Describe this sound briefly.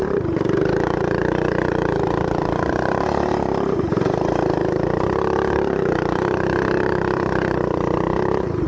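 Go-kart's small engine running hard and continuously.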